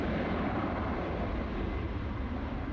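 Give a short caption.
Boeing 717-200's two rear-mounted Rolls-Royce BR715 turbofans departing.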